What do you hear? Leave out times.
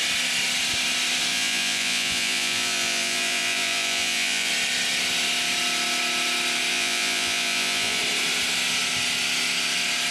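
Large circular saw blade of an automatic gantry cutting machine sawing steadily through a wet slab. It makes a constant loud, high grinding hiss with a few steady hums beneath it.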